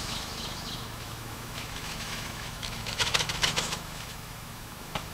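Mushroom spawn shaken from a bag and pattering down onto wood-chip mulch: a quick spurt of rustling ticks about two-thirds of the way in, and a few more near the end.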